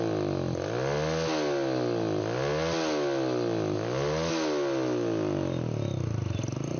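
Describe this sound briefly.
Yamaha Jupiter's air-cooled four-stroke single-cylinder engine revving repeatedly through a rebuilt chrome silencer with a short internal baffle, the pitch climbing and falling with each throttle blip.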